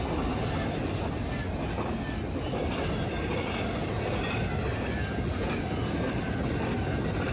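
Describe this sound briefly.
Freight cars of the CN Z100 train rolling past at speed: a steady, loud rumble of steel wheels on rail.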